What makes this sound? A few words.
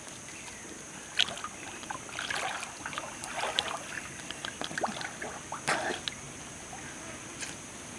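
water splashing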